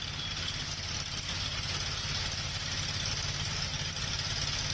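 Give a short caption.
A large vehicle engine running steadily, with a constant hiss over it.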